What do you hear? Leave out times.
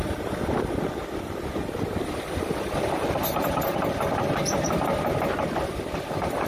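Kobelco SK210LC hydraulic excavator travelling on steel tracks: the diesel engine runs while the track chains clank and rattle.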